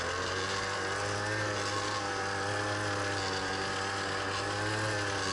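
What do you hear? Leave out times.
Small two-stroke mini tiller (garden cultivator) engine running steadily.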